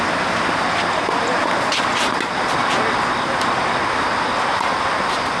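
Tennis ball being hit with rackets and bouncing on the court: a handful of sharp, irregularly spaced pocks, the loudest about two and a half seconds in and near the end, over a steady background hiss.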